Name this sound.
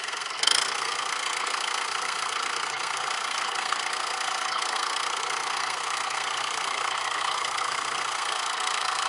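tractor engine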